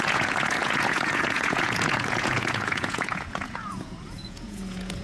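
Audience applauding, with some voices mixed in, dying away about three and a half seconds in.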